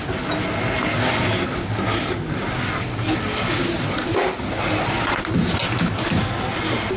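Kittens play-fighting, with light scuffling, one sharp knock about halfway through and a quick run of small knocks and clicks near the end, over a steady low hum.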